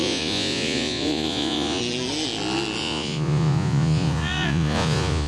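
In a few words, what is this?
dirt bike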